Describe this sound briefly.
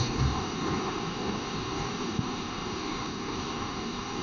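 Scuba diver breathing through a regulator.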